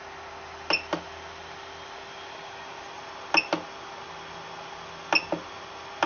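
Short, sharp clicks from a 3D printer's control knob and display, coming in four pairs as menu items are turned to and selected to preheat for PLA, over the steady low hum of the running printer.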